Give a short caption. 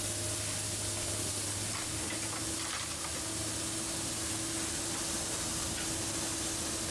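Komatsu PC290 NLC excavator's diesel engine running steadily under hydraulic load, over the hiss of a water hose spraying the rubble. Scattered knocks and cracks of breaking masonry come as the demolition grapple works the wall.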